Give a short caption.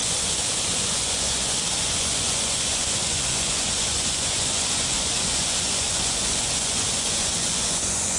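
River water rushing over rocky cascades: a steady, even white-water rush.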